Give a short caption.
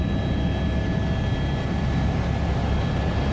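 Helicopter in cruise flight heard from inside the cabin: a loud, steady rotor and engine drone with a constant high-pitched whine on top.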